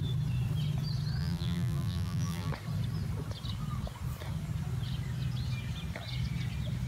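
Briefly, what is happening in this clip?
A chorus of many frogs calling after rain, blending into a steady low-pitched droning hum with scattered short high-pitched chirps over it.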